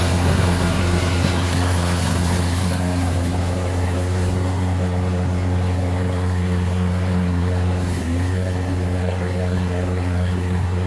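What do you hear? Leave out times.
Toro Recycler walk-behind lawn mower's Briggs & Stratton engine running at a steady cutting speed as it is pushed through tall grass with the bagger fitted. The drone stays even and grows a little fainter as the mower moves away.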